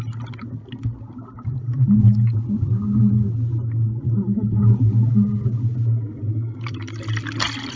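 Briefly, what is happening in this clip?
Muffled, rumbling underwater noise and bubbling, heard as a camera records beneath the surface of a swimming pool.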